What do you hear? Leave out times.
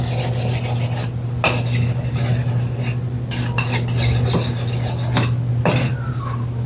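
Kitchen knife scraping and knocking against a cutting board while raw chicken is cut, with dishes clattering.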